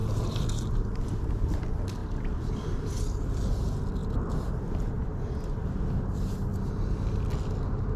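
Steady low rumble of road traffic crossing a bridge, with a few faint clicks and ticks over it.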